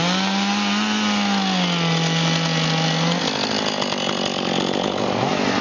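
Two-stroke petrol chainsaw revving up to high speed and holding there, then dropping back to a lower speed about three and a half seconds in, with a brief dip in speed near the end.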